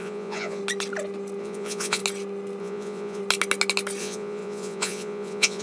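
Metal spoon scraping and clinking against a plastic bowl as mushroom-and-onion filling is scooped out, with a quick run of about six taps a little past the middle. A steady low hum runs underneath.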